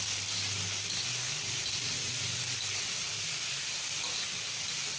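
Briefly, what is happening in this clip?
Sliced purple eggplant sizzling in hot oil in a wok, stir-fried with garlic, shallots and chilli, with light clicks of the spatula against the pan.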